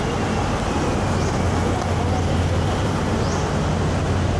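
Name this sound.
background noise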